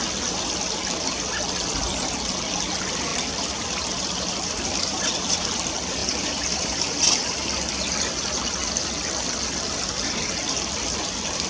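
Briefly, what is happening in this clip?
Shallow stream trickling steadily over rocks.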